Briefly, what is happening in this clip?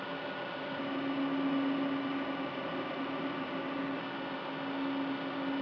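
Cisco Catalyst 5509 switch chassis running, its cooling fans giving a steady whir with a low hum that swells and fades slightly.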